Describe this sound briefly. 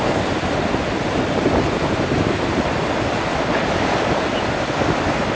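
Ocean surf washing and breaking over a rock shelf, a steady rushing wash with no distinct crashes, with wind buffeting the microphone.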